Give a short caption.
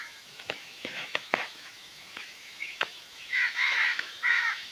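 Crows cawing.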